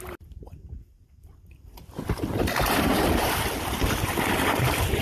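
Water splashing loudly beside an inflatable raft as swimmers thrash in the lake, with several sharp splashes in the second half. A brief near-silent gap comes before the splashing starts, about two seconds in.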